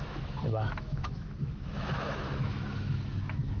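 Shallow seawater sloshing against the hull and outrigger of a paraw sailing boat, with a steady low rumble of wind on the microphone, a swell of splashing a couple of seconds in and a couple of small knocks.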